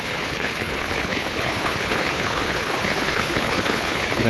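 Steady heavy rain falling on flooded ground and standing water.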